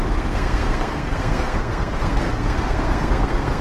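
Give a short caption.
Motorcycle being ridden, with wind and road noise over a steady engine note.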